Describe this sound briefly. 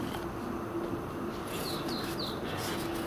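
Small birds giving short, high, falling chirps a few times over a faint steady low hum.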